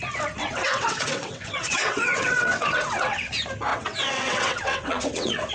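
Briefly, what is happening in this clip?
A flock of chickens clucking and calling, many birds at once in an overlapping, unbroken chatter.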